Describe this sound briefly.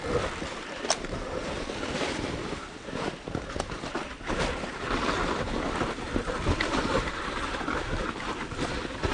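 Electric mountain bike riding over snow: tyres crunching and the bike rattling and knocking in a continuous noisy rumble.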